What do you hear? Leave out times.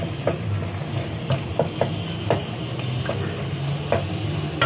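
Minced meat (keema) with tomatoes sizzling steadily as it is fried in a metal pot. A wooden spoon stirs it, knocking against the pot in about a dozen sharp taps.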